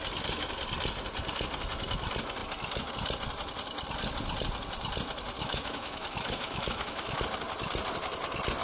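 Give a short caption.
Ideal Model R hit-and-miss engine on a vintage Ideal reel lawn mower running: a fast, even clatter of mechanical ticks.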